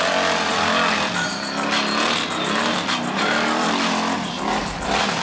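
ATV engine revving up and down repeatedly as the quad climbs over obstacles, its pitch rising and falling every second or so.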